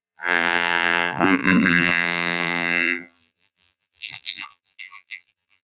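A person sighing close to the microphone, a breathy sound lasting about three seconds, followed by a few faint clicks.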